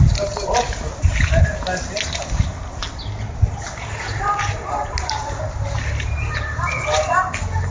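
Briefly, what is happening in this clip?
Outdoor ambience.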